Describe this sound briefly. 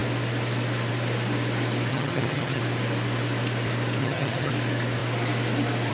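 Aquarium pump running: a steady low hum with a constant hiss of moving water.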